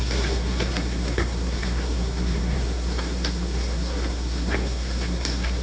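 A person chewing a mouthful of creamy pasta with the mouth closed, with many small wet mouth clicks scattered through, over a steady low hum.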